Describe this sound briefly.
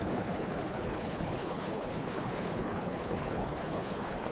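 Creek water rushing over and between rocks in a small cascade, a steady rush.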